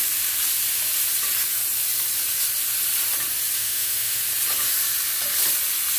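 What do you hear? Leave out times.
Pieces of fish sizzling in hot oil in a nonstick wok, stirred and turned with a plastic spatula that scrapes and taps against the pan now and then.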